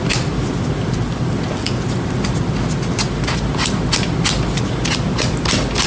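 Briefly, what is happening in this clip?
Fingerboard grip tape being filed down along the deck's edge.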